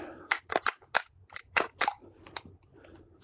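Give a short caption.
AR-15 rifle being handled: a quick, irregular series of sharp metallic clicks and clacks from the charging handle, bolt and magazine as the action is worked by hand.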